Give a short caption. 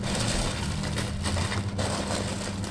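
Plastic snack packaging and a plastic carrier bag rustling and crinkling as they are handled, over a steady low hum.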